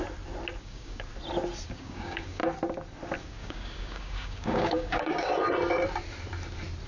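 Gear reducer being turned by hand: light metallic clicks and knocks from the shafts and housing, louder for a second or so about four and a half seconds in.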